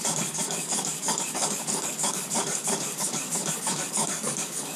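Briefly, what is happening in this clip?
A steel utility-knife blade in a holder being ground back and forth on the fine side of a Norton Crystolon silicon-carbide sharpening stone, in quick, even rasping strokes, laying the bevel's shoulder back at a lower angle.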